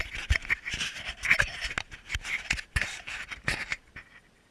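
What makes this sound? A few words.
scraping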